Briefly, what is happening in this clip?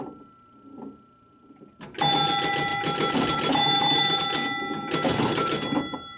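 1969 Gottlieb Airport electromechanical pinball machine in play.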